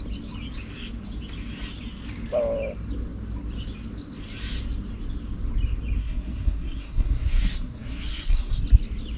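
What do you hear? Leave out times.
Many small birds chirping and trilling.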